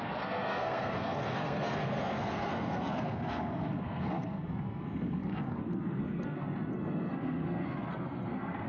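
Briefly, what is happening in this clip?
Jet noise from an F-15 Eagle's twin Pratt & Whitney F100 turbofans as the fighter flies by overhead.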